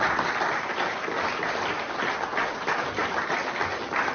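Audience applauding, steady clapping from a seated crowd.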